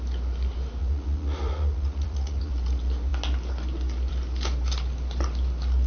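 Lobster and crab shell being pulled apart and picked at by hand, making scattered sharp cracks and clicks over a steady low hum.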